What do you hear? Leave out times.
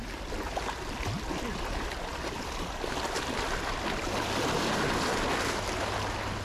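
Small waves lapping and washing against a rocky shoreline.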